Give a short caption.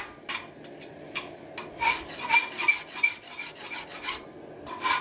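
Hand file worked along the edge of a forged steel hinge strap.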